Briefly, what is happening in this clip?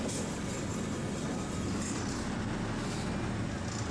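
Steady engine and road noise of a moving single-deck bus heard from inside the passenger cabin.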